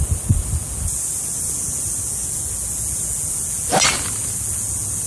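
A driver striking a golf ball off a tee: one sharp crack about three and a half seconds in, over a steady high hiss.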